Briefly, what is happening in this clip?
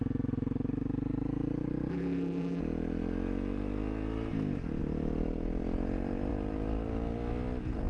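Honda CRF250L's single-cylinder four-stroke engine pulling away and accelerating, its pitch climbing in each gear and dropping back at each upshift, several times over. Wind rushes over the microphone, growing stronger as speed builds.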